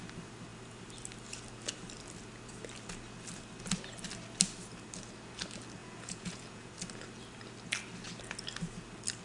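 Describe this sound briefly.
Close-miked chewing and mouth sounds of a person eating soft, sauce-covered fries, with scattered small clicks and smacks over a faint steady low hum.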